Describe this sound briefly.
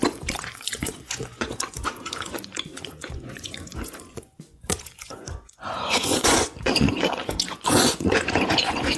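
Close-up eating sounds of spicy noodle soup: slurping noodles and wet chewing, with chopsticks clicking against the pot.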